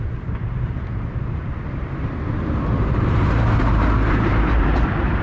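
A car passes by, its engine and tyre noise swelling about three and a half seconds in and fading as it drives on up the street.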